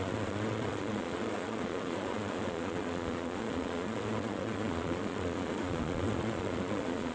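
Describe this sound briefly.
Steady background hiss with a low hum, like a fan or air conditioner running in a small room.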